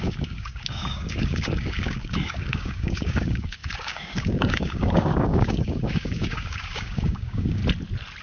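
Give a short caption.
Hands and arms sloshing through shallow muddy water and squelching in thick mud while grappling for a catfish, with a steady rumble of wind on the microphone underneath.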